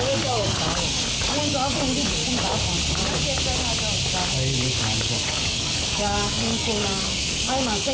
Fuyang Eco Park, 大安區, 台北市 - at the park entrance
at the park entrance, Cicadas cry, Footsteps, Pebbles on the ground
Zoom H2n MS+XY